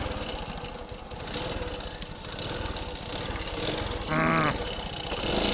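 Motorcycle engine running with a steady, low pulsing note as the bike bogs down in a rice paddy.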